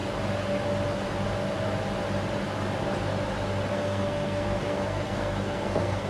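A steady electric hum and hiss, with one sharp knock near the end.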